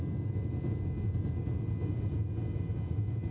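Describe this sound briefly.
Steady low engine and air noise inside a jet airliner cabin, heard as several short clips joined by abrupt cuts, each with a slightly different pitch and level. The last clip is the jet rolling along the runway.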